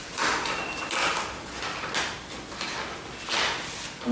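Paper envelope being opened by hand, with four short rustles.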